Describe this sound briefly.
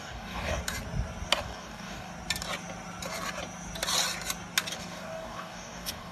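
A metal spoon scraping and knocking against the side of an aluminium cooking pot as chunks of meat in thick tomato sauce are stirred and turned, in irregular clinks and scrapes.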